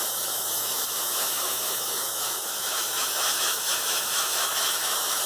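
Airbrush spraying paint onto a model figure: a steady, even hiss of air.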